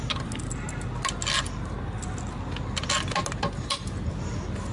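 Metal tools and steel transmission parts clinking and tapping together during gearbox assembly, in short clusters about a second in and again around three to four seconds in, over low background noise.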